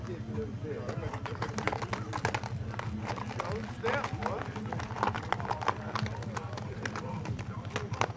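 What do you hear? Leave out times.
Horses' hooves clopping on packed dirt as several ridden horses walk past, with a steady low hum underneath and the chatter of people talking.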